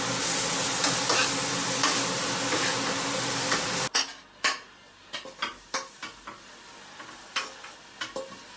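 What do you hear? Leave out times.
Spatula knocking and scraping against a frying pan as chicken with pickled bamboo shoots is stir-fried, over a steady sizzle and hum.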